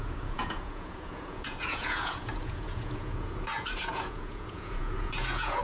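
Spatula stirring and scraping banana-flower and prawn curry in a steel pan, in several strokes about every two seconds. A faint sizzle of the curry cooking with a little added water lies underneath.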